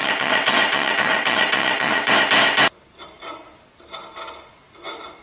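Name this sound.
hammer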